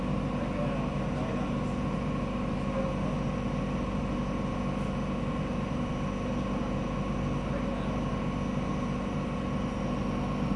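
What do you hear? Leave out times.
Electric commuter train running, heard from inside the passenger car.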